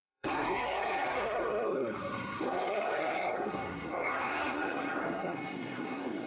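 CSX diesel freight locomotive's air horn sounding loudly as the train passes at speed, a chord of several notes whose pitch shifts about two seconds in, with a brief dip near four seconds before it sounds again. The train's rumble runs underneath.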